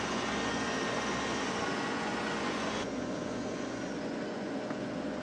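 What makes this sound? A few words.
excavator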